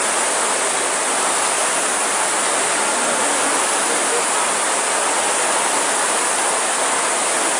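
The flywheel fans of several air-resistance rowing ergometers spinning at once under racing rowers, a steady rushing whoosh.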